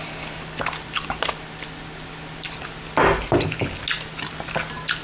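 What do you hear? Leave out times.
Close-miked eating of cold soy-milk noodle soup: soft wet chewing clicks, with several loud slurps of noodles and broth.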